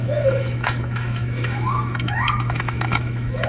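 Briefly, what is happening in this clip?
Small plastic clicks from handling the back of a First Alert FG250A smoke alarm and its plastic locking pin.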